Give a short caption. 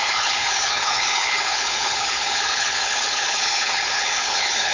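Hot air brush running on low heat: a steady whir of its fan and rush of air.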